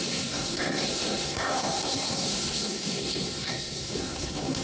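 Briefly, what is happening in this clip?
Minced garlic and shallot paste frying in oil in a wok, with a steady sizzle, as tomato, spring onion and chicken are stirred in. A metal spatula scrapes and taps against the wok again and again.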